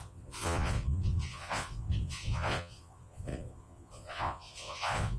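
Notebook pages being leafed through by hand: an irregular run of quick papery swishes and rustles.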